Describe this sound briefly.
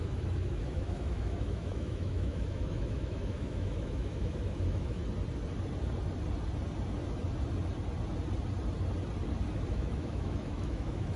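Steady low rumble of airflow and engines heard inside a Boeing 737 MAX cockpit on approach.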